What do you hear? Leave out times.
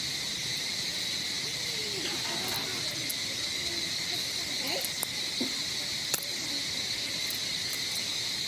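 Steady, high-pitched insect chorus droning without a break.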